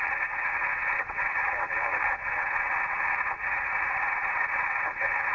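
Received lower-sideband voice transmission on the Icom IC-7000's speaker: a loud, steady buzzing noise over a faint, distorted voice. The operator takes it for a bad ground loop, with the transmit audio set too high, at the other station.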